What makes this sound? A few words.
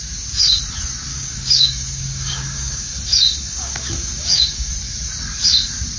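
bird and insects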